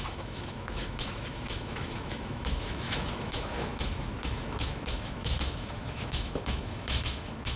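Chalk writing on a chalkboard: irregular sharp taps and short scratches as the letters go on.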